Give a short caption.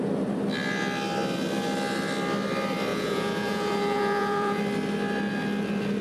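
Woodmaster 725 planer with a helical cutterhead running.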